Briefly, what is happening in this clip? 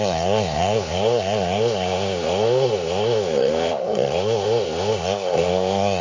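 Large Stihl two-stroke chainsaw running at full throttle while ripping lengthwise through a coconut trunk. Its engine note wavers up and down continuously as the chain bites and the load changes.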